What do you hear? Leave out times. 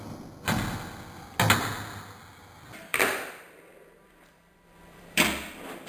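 A fingerboard clacking onto a toy stair set and table.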